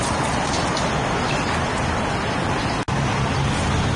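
Steady outdoor background noise with a low hum and a few faint taps, with no clear racket strike. The sound drops out sharply for an instant about three seconds in.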